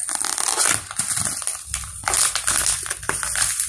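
Packaging of an instant-snow kit crinkling and rustling as it is handled and opened, with irregular small crackles throughout.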